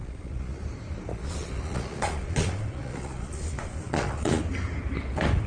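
A laptop being handled: about six sharp clicks and knocks, irregularly spaced, beginning about one and a half seconds in.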